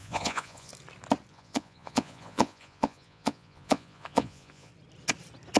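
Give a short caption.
Small hatchet chopping a pile of leafy greens on a wooden block.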